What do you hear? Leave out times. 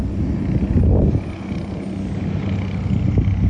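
Single-engine turboprop airplane running steadily as it rolls along the runway.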